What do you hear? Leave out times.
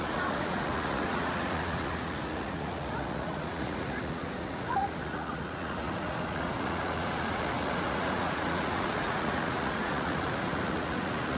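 Ocean surf breaking and washing up the beach: a steady rushing.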